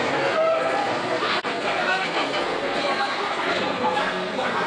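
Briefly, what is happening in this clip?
Crowd of devotees talking and calling out at once: a steady babble of many overlapping voices.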